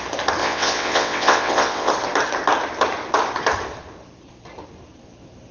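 Audience applauding, with single claps standing out, for about four seconds before dying away.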